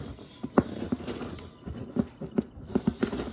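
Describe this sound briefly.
A cat biting and mouthing the edge of a cardboard box, making irregular sharp crunching taps with soft rustling between them.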